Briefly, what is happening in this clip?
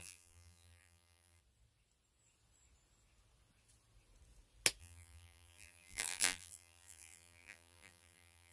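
0.8 mm copper wire ends being snipped with flush cutters: a few sharp, separate snips spread out, with rustling as the wire, pendant and tools are handled between them.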